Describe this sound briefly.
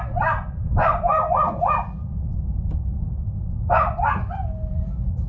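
A dog barking repeatedly in runs of several barks, over a steady low hum.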